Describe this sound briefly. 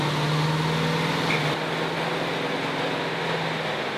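Ford V8 engine running on a transmission dyno, driving a 4R70W automatic transmission. Its revs rise and fall several times.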